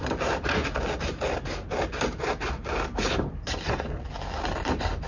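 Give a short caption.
Paper being rubbed and scraped by hand on a work surface in irregular strokes.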